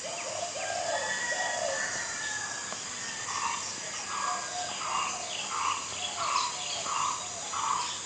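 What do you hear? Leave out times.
Birds calling.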